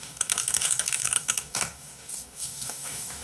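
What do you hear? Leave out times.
Computer keyboard typing.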